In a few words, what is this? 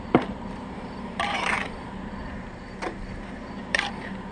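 trowel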